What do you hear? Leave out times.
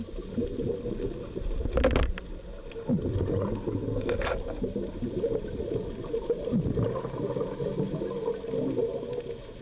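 Muffled underwater rumble and gurgling of a scuba diver's exhaled bubbles heard through the camera's underwater housing.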